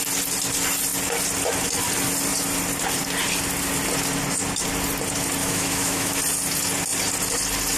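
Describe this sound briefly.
Frog pieces sizzling as they stir-fry in a nonstick wok, with a spatula scraping and tapping against the pan now and then.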